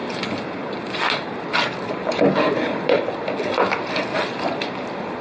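Food-preparation sounds: five short, sharp knocks or cuts, irregularly spaced about half a second to a second apart, starting about half a second in.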